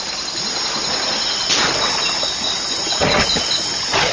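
A night chorus of insects keeps up steady high trills and a repeating chirp over a wash of moving water, while Bornean pygmy elephants wade through a river. Their splashes break through three times, about two, three and four seconds in.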